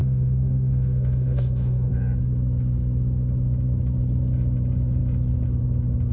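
Steady low drone of a car's engine and tyres heard from inside the cabin while driving on a snow-covered road.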